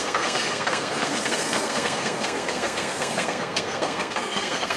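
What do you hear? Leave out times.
GO Transit bilevel passenger coaches rolling slowly past, their steel wheels clattering steadily over rail joints and switches, with a faint high wheel squeal now and then.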